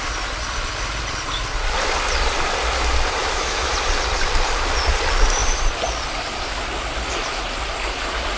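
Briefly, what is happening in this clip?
Steady rushing of a flowing river.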